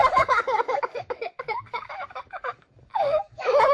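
A child laughing hard in quick, high-pitched bursts, breaking off briefly about three seconds in, then laughing again.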